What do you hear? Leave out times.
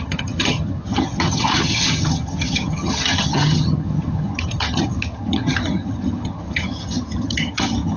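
A utility knife slicing and scraping through packing tape and plastic wrap on a cardboard shipping box, with tearing and crinkling of the wrap as it is pulled open.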